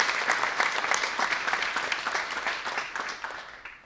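Small audience applauding, the clapping fading and dying away near the end.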